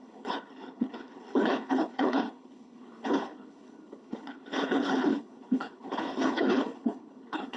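Kitchen food-preparation noises: scraping, rubbing and light clatter of utensils and dishes on a counter, in short irregular bursts with quiet gaps between.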